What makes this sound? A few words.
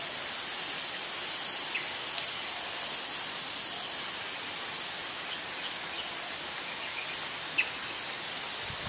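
ambience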